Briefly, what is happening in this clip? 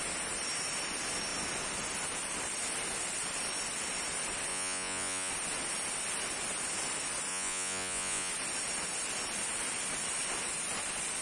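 CNC plasma cutting torch cutting steel sheet.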